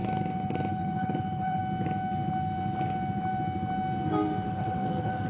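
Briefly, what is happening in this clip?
Railway level-crossing warning alarm sounding a steady high tone without a break, over the running of a KAI CC201 diesel-electric locomotive as it approaches and passes.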